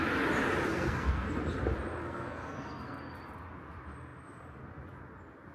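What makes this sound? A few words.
car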